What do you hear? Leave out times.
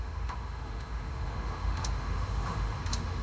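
Star-wheel adjuster of a drum-in-hat parking brake clicking notch by notch as a flathead screwdriver turns it through the access hole in the rear rotor, with scattered light metallic clicks. The parking brake shoes are being set close to the drum, just short of locking up.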